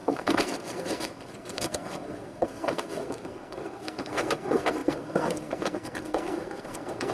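Scattered light clicks, taps and rustling from hand work on a glued pine frame: a rag wiping the joints, a bar clamp's screw handle being turned, and timber being shifted and set down on the bench.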